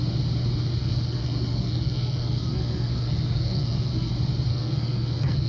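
Steady low background hum of the room, with a brief faint tick near the end.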